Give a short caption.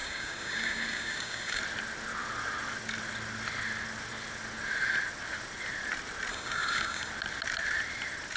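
Bicycle jolting over a broken, potholed track.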